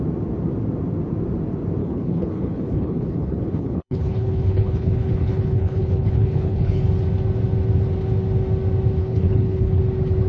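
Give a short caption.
Steady jet-engine and airflow noise heard inside an airliner's passenger cabin.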